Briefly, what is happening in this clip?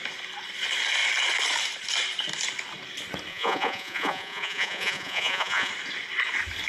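A cardboard shipping box being opened: packing tape cut and torn, and the cardboard flaps scraping and crackling as they are pulled back, with scattered sharp clicks and taps.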